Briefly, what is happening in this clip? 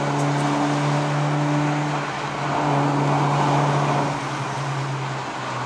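A 2015 Honda City's 1.5-litre i-VTEC four-cylinder engine, in a car converted to a five-speed manual, heard from the cabin pulling hard at high revs.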